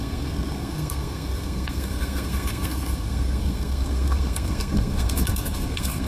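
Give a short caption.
Spoons clicking and scraping against a plastic bowl while stirring a thick glue mixture, in scattered bursts of quick ticks, over a steady low hum.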